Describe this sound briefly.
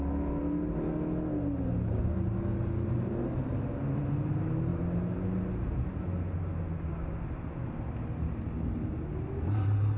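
A line of sports cars, among them a Lamborghini, a Ferrari, a Maserati and Audi R8s, driving past one after another, their engines revving and accelerating.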